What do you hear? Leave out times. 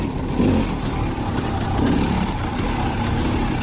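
A motor vehicle's engine running.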